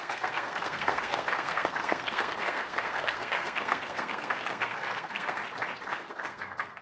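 Audience applauding a speaker's introduction, a steady clatter of many hands for about seven seconds that then dies away.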